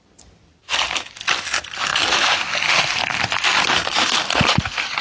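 Nestlé Smarties paper packaging being crumpled and torn open by hand: a dense crinkling and tearing that starts about half a second in.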